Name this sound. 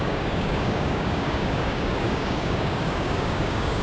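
waterfall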